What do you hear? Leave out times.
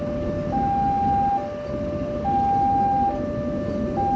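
Railway level-crossing warning alarm sounding a steady two-tone signal, high and low tones taking turns, while a diesel-hauled passenger train passes through the crossing.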